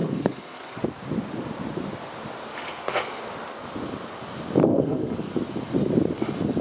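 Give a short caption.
An insect trilling steadily: a high, evenly pulsing note that runs without a break.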